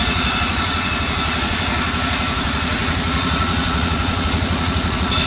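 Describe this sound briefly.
Band sawmill running with a steady drone while soft albasia wood is pushed through the blade.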